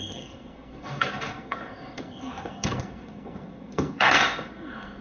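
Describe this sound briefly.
Kitchen handling sounds: an oven door and ceramic baking dishes knocking and clinking as a dish is taken from a wall oven and set down on a granite countertop.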